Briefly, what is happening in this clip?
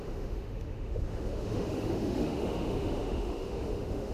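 Steady wind buffeting the microphone, with small waves washing on the shore.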